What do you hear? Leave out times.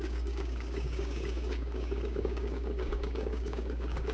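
Blended chile sauce for mole sizzling and bubbling steadily in a hot stainless steel pan as it drips through a strainer, with fine crackling throughout.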